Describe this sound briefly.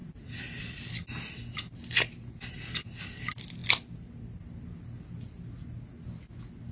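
Foam board being cut by hand on a cutting mat: about half a dozen short rasping strokes with sharp clicks between them.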